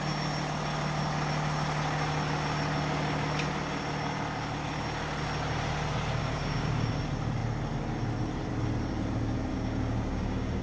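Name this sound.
fire truck engine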